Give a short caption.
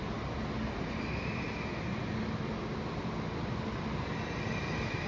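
Small waves lapping and splashing at an uneven pace over a steady hiss of water.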